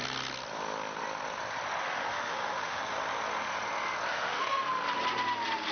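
Piston engine of a WWII propeller fighter running, then the plane flying past overhead, its engine note falling in pitch near the end as it goes by.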